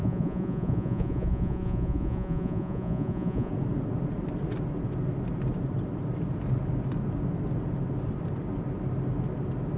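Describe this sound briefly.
Steady engine and tyre rumble heard from inside a car's cabin while it drives along at an even speed.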